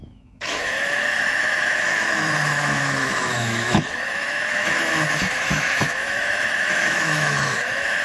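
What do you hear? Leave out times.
Angle grinder with a cutting disc running steadily as it cuts through the GRP (fibreglass) of a lifeboat's deck, with a constant high whine.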